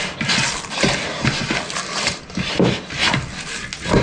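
Hand kneading and squeezing minced pork mixed with sage and wetted breadcrumbs in a plastic bowl: irregular squelching and pressing, with two louder thumps, one in the middle and one near the end, as the meat mass is pushed against the bowl.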